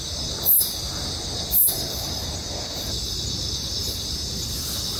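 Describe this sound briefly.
Steady, even chorus of crickets in a night forest.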